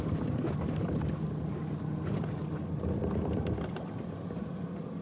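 Patrol boat's engine running steadily, with wind noise and a few light knocks.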